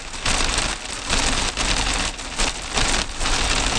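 Heavy rain drumming on the roof of a moving vehicle, heard from inside the cabin. It is so loud, swelling and easing every second or so.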